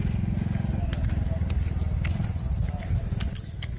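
A motorcycle engine's low, evenly pulsing rumble, fading steadily as the bike rides away.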